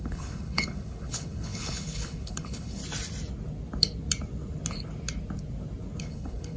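A teaspoon stirring water in a cup, clicking lightly and irregularly against the cup's sides.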